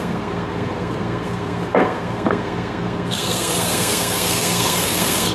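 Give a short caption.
Shop rag rubbing and wiping a rusty tap wrench handle.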